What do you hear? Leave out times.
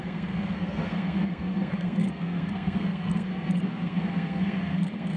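Steady rush of wind and road vibration picked up by a camera mounted on the handlebars of a road bike being ridden, with a constant low hum under it.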